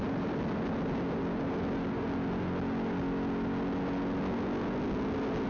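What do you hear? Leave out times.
Loud mini motorcycle engine running as the bike cruises down the road, with wind rushing over the microphone.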